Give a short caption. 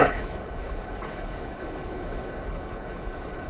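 A man clears his throat.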